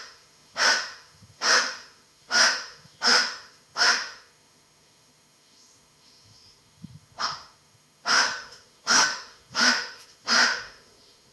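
A lost duck quacking loudly over and over, about one quack a second: six calls, a pause of about three seconds, then five more.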